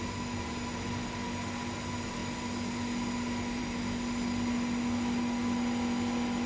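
Kulfi-making brine-tank machine running with a steady electrical hum, several fixed tones over a faint hiss, growing a little louder after the middle.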